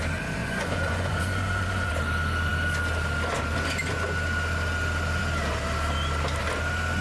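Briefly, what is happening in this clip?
Scorpion automated side-loader garbage truck running, a steady diesel drone under the whine of its hydraulics as the arm works a cart.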